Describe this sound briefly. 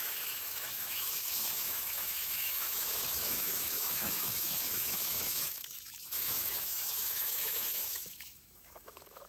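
A stream of water squirted onto a muddy toy tow truck and the grass around it, splashing and washing off the mud.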